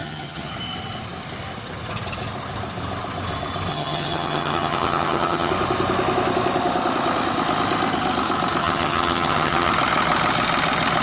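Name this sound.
tractor engine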